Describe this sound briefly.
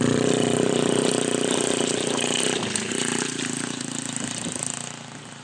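KXD 612 Pro mini cross dirt bike passing close by, its engine note dropping in pitch as it goes past.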